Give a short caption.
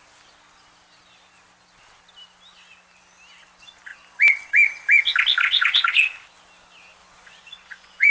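Small birds singing: short bursts of rapid, trilling chirps, about seven phrases with silent pauses between them.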